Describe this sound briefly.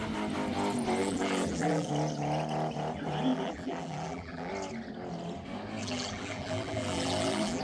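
BMW E30 spinning: its engine is held at high revs, rising and falling in pitch over and over, over the steady hiss of the rear tyres spinning against the pavement.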